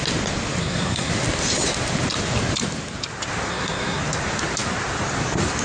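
Wood campfire crackling faintly, with scattered irregular snaps and pops and one sharper pop about five and a half seconds in.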